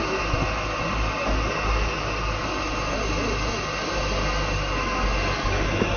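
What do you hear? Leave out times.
Steady hissing background noise with a low rumble underneath, unchanging, with no distinct events.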